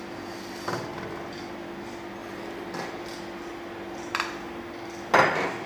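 Metal kitchenware clinking and knocking on a steel worktable: flower-shaped kuih bakar molds, a metal bowl and a spoon being handled. A few light knocks come first, then two louder clattering knocks near the end, over a steady low hum.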